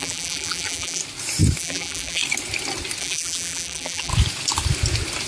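Dog eating rice from a metal bowl, chewing with small wet mouth clicks, with a short low sound about one and a half seconds in and a few weaker ones near the end.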